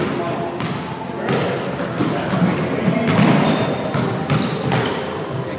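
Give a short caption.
Basketball game on a hardwood gym floor: a basketball bouncing as it is dribbled.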